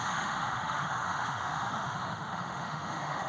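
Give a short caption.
Small business jet's twin rear-mounted turbofan engines running at taxi power as it rolls past.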